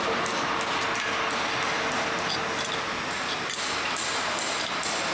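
Steel wrench clinking and clicking against the clamping nuts and steel plate of a blister-packing machine's Al-Al mould as they are tightened, a few separate metallic ticks over steady loud workshop noise.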